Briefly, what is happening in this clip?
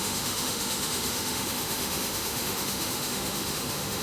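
A Malva multicrop thresher running off a Mahindra 585 DI XP Plus tractor.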